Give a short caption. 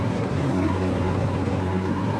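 Massey Ferguson 148 tractor's three-cylinder diesel engine running steadily as the tractor drives along a dirt track.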